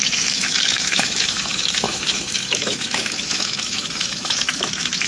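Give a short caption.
Dried fish (tuyo) frying in hot oil in a nonstick pan on a portable butane stove: a steady sizzle with many small crackling pops.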